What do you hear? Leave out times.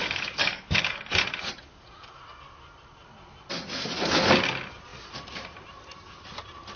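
A wooden board being worked into place inside a wooden hutch frame: a string of irregular knocks and taps of wood on wood.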